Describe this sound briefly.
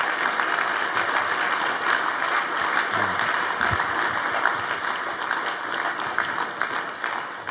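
Audience applauding.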